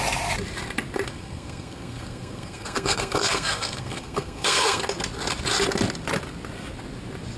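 A foil Panini sticker packet crinkling and tearing as it is pulled open by hand, in several short crackly bursts about three to six seconds in.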